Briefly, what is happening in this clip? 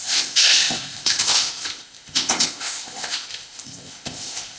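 Corrugated cardboard shipping carton being pulled open, its flaps scraping and rustling as they are folded back.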